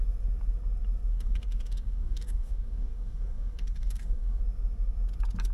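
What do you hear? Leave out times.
Scattered light clicks and taps of small objects being handled, over a steady low hum.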